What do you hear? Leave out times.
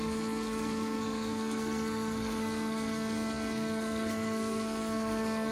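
Hydraulic scrap metal baler's power unit running, its electric motor and pump giving a steady, even whine while the hydraulic cylinder folds the baler's lid closed.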